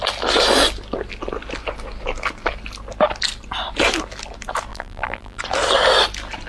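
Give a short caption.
Close-up eating sounds of braised beef knee bone sped up to double speed: wet biting, chewing and smacking as meat and tendon are gnawed and sucked off the bone, with several louder slurping bursts spread through.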